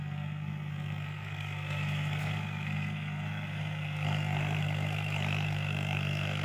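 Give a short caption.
John Deere 5050D tractor's three-cylinder diesel engine running steadily as it pulls a cultivator through the soil.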